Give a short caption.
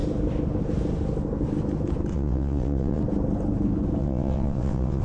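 An engine running at a steady pitch.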